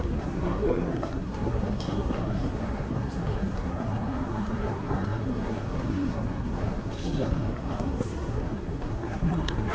Lithuania, Vilnius, a walk
a walk through machine-free part of Ausros Vartai street
Vilnius district municipality, Lithuania, 12 September 2012, 13:05